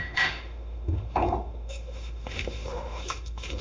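A wooden spoon stirring cubed pumpkin and vegetable broth in an enamelled pot. It knocks sharply against the pot twice at the start with a short ring, then gives softer knocks and light scattered clicks as the stirring goes on.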